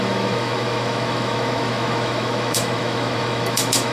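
Ventilation fan running with a steady hum, with three sharp clicks in the second half, the last two close together.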